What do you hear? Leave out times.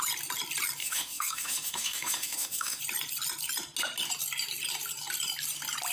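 Metal spoon stirring sugar into orange blossom water in a cut-glass bowl: fast, continuous scraping and clinking against the glass.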